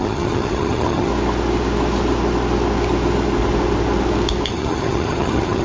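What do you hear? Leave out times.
Steady background hum with a few small, sharp clicks as a carving knife cuts tiny chips from basswood.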